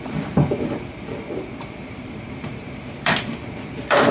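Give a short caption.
Cardboard phone packaging being handled and opened: a few soft knocks and rustles.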